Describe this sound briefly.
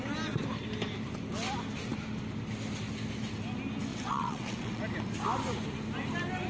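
Outdoor five-a-side football ambience: players' voices calling across the pitch over a steady low hum.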